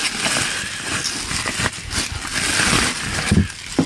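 Plastic bubble wrap crinkling and rustling as it is handled and pulled out of a cardboard box, with a steady run of small crackles.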